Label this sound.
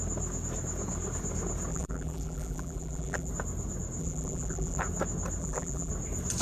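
rabbit chewing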